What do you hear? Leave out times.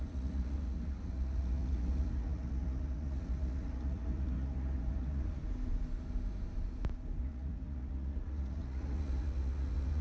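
Scania K280UB city bus engine idling steadily while the bus stands at a stop.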